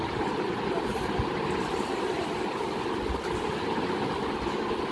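Sugar water being poured back and forth between a glass and a steel bowl to mix it, over a steady machine-like whir.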